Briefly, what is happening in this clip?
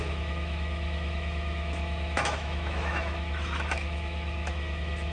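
Metal clanks and scrapes of a tow truck's steel wheel-lift arm being set against a car's front tyre.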